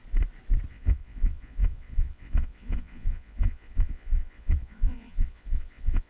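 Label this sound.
footsteps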